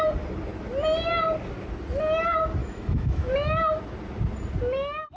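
Woman's voice repeating one short sung call about once a second, each call rising and falling in pitch, a playful chant to a baby.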